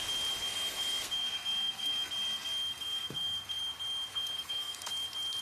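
A fire alarm sounds one high, steady tone over the hiss of ceiling sprinklers spraying water, set off by a kitchen fire. A single sharp knock comes about four and a half seconds in.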